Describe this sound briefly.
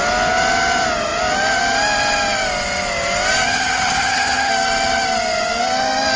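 Brushless motors and propellers of a 250-size FPV racing quadcopter, heard close from its onboard camera: a loud whine of several close pitches that wavers up and down together as the throttle changes.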